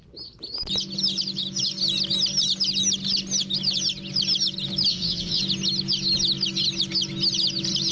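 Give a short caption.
A crowd of young chicks peeping continuously, a dense high-pitched cheeping.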